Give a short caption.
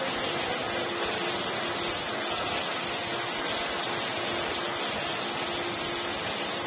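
Steady rushing noise of circulating water with a constant machine hum from the pool's pump.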